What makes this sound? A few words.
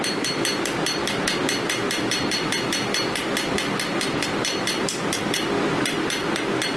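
hammer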